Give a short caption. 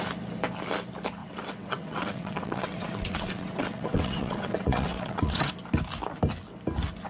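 Close-miked eating of a green salad: crisp lettuce crunched and chewed, with frequent small clicks and scrapes of a fork against a glass bowl, over a steady low hum.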